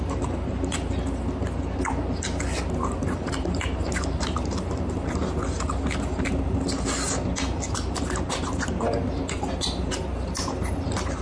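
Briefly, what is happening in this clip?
Close-up eating sounds of chicken curry and rice eaten by hand: chewing and wet mouth smacks, with fingers squishing rice on a banana leaf. Frequent small sharp clicks over a steady low hum.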